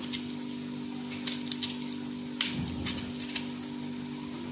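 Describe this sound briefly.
Kitchen knife paring the tough skin off a taro root: a few scattered small scrapes and clicks.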